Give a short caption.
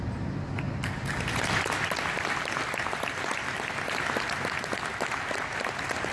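Audience applauding.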